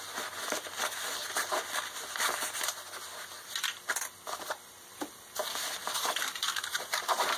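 Hands rummaging in a cloth tool roll: rustling of fabric with scattered sharp clicks and scrapes of small metal tools being moved and picked up.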